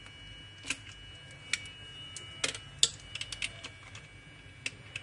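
Irregular small clicks and ticks of a precision screwdriver and fingers working a screw out of a plastic beard trimmer casing. Underneath is a faint steady hum from the trimmer's motor, which water damage has left running because it cannot be switched off.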